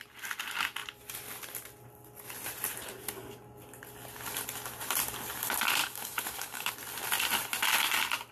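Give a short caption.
Small decorative stones clattering as they are dropped and set into the plastic basin of a tabletop water fountain, mixed with a plastic bag crinkling, in irregular bursts.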